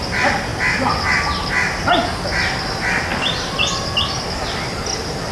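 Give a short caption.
Garden ambience: several birds calling and chirping.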